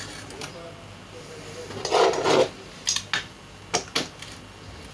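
Metal parts of a Shimano XT crankset being fitted onto the bottom bracket spindle: a short rough scrape of metal sliding on metal about two seconds in, then four sharp clicks over the next two seconds.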